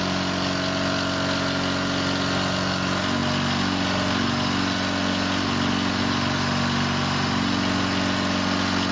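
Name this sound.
engine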